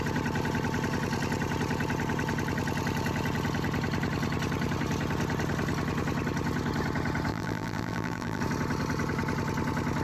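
Kubota RT140 single-cylinder diesel engine of a two-wheel walking tractor running steadily under way, with a rapid, even chugging beat.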